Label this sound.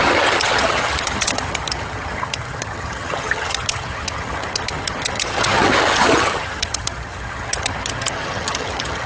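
sea waves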